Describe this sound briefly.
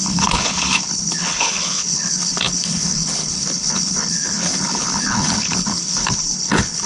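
A steady high-pitched chorus of insects over the water, with scattered sharp clicks and knocks as a baitcasting reel and fishing tackle are handled.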